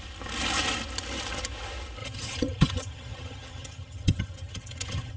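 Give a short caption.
Wood and branches being handled during camp building.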